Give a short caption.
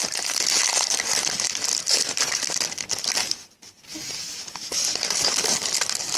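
Foil and plastic wrapping of a trading-card pack crinkling and tearing as it is opened by hand.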